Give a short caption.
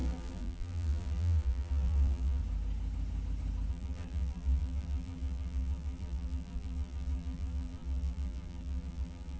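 Cold start of a Dodge Ram's 5.7 Hemi V8 fitted with BBK shorty headers, heard at the tailpipe.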